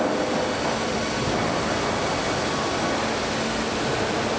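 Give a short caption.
Loud, steady running noise of a LINCK timber profiling line: motor-driven cutter heads machining squared timber, with wood chips blowing through the machine.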